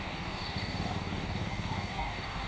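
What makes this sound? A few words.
engine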